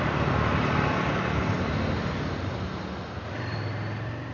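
Motorcycle engine running as the bike rides along the road, under a steady rush of wind and road noise.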